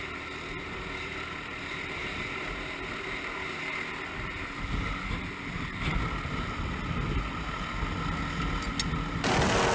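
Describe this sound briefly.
Steady engine drone with wind rushing over the microphone.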